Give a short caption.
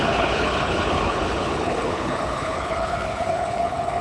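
Taichung MRT train pulling out of the station and speeding up. A motor whine rises slowly in pitch over a steady high tone while the running noise fades away.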